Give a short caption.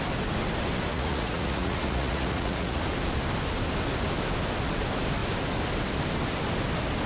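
Brown noise: a steady, featureless rushing hiss weighted toward the low end, with little high treble.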